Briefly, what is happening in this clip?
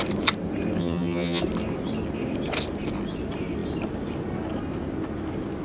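Mouth sounds of a person eating instant noodles close to the microphone: noodles slurped in and chewed.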